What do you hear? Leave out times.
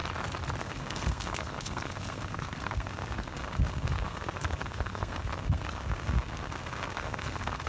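Steady rain falling on wet ground.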